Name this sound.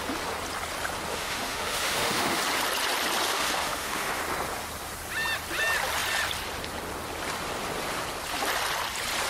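surf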